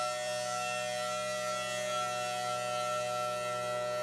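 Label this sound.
warning siren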